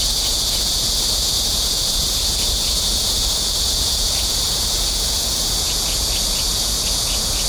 壯圍鄉東港村, Yilan County - Birdsong sound
In windbreaks, Near the sea, Cicadas sound, Birdsong sound, Small village
Sony PCM D50+ Soundman OKM II